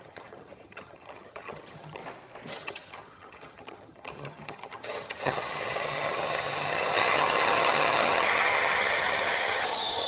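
Hard plastic grille parts handled with light clicks and knocks, then a cordless electric ratchet with a 10 mm socket runs steadily for about five seconds, driving a grille screw. It has a high motor whine, gets louder about halfway through the run, and stops abruptly.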